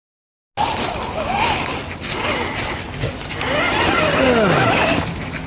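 Silence for about a second, then the electric motor and drivetrain of a radio-controlled scale rock crawler whining, its pitch rising and falling with the throttle, and one slow wind-down about four and a half seconds in.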